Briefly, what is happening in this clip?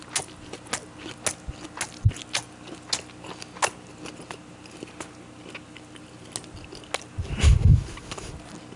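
Close-miked chewing of a mouthful of grilled spicy pork wrapped in a perilla leaf with rice.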